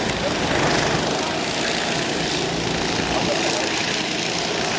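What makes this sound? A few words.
go-kart engine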